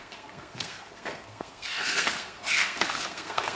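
Rustling and handling noise of fabric pieces being moved: a few light taps in the first second and a half, then a longer stretch of rustling from about two seconds in.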